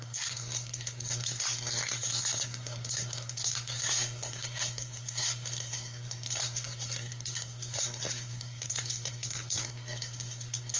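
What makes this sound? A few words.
card pack wrapper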